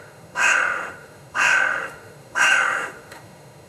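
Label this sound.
crow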